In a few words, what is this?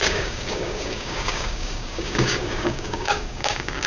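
paper towel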